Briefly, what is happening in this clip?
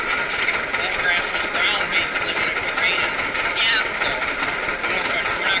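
Old John Deere tractor running steadily under way, with wavering higher sounds over it.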